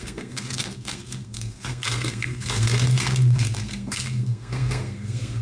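Small plastic bags of diamond painting drills crinkling and rustling as they are handled, with light clicks of plastic, loudest about two and a half to three and a half seconds in.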